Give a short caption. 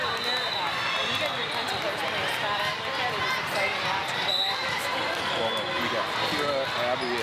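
Steady din of a large hall full of volleyball courts: many voices chattering and calling, with balls struck and bouncing on the hard floor. Short, high referee whistle blasts cut through several times.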